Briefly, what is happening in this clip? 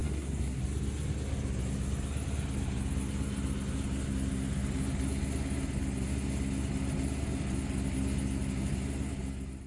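Supercharged LS2 V8 of a 2007 Corvette being started.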